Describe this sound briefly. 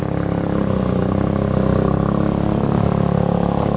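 A small engine running steadily, growing louder throughout.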